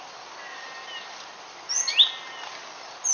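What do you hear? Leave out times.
Wild birds calling in woodland.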